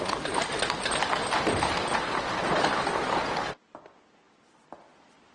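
Horse hooves clip-clopping amid a dense clatter, which cuts off abruptly about three and a half seconds in; after that there is a quiet room with faint ticks about once a second.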